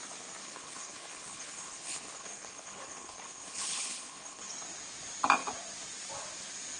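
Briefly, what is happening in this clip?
Chicken stew simmering faintly in a pot on a gas stove.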